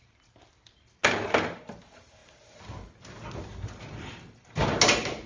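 The large plastic front screen panel of a rear projection TV knocks and rattles as it is worked loose from the cabinet. There are two loud clunks, one about a second in and one near the end, with quieter rubbing and handling noise between them.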